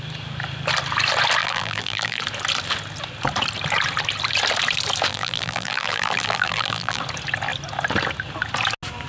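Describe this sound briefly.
Hands washing vegetables in water in a plastic basin: irregular sloshing, splashing and dribbling of water.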